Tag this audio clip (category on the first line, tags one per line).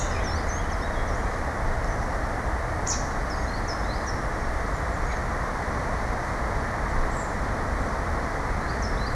Soundscapes > Nature
raspberry-pi
alice-holt-forest
nature
phenological-recording
natural-soundscape
meadow
field-recording
soundscape